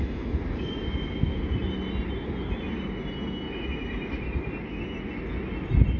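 Indian Railways express coaches rolling past on the rails: a steady low rumble of wheels with a faint high-pitched wheel squeal above it, and one louder low thump about five and a half seconds in.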